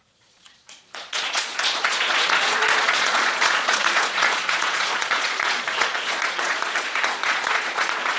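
Audience applauding, starting about a second in and swelling quickly, holding steady, then dying away near the end.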